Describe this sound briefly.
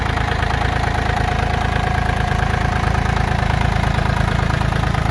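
Yanmar F195 compact tractor's diesel engine idling steadily.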